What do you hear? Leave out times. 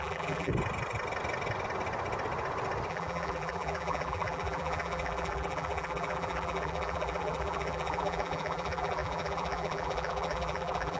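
Radio-controlled model lifeboat running steadily under power, with an even, engine-like drone that grows slowly louder as the boat comes closer.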